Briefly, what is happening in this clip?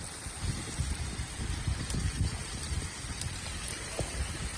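Steady rush of flowing river water, with a few sharp cracks and pops from a wood fire burning in a brazier.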